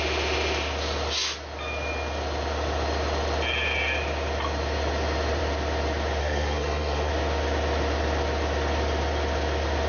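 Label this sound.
diesel locomotive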